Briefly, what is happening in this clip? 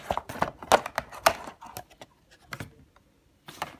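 Paper wrappers and cardboard food boxes being handled: irregular crinkling, tapping and rustling clicks.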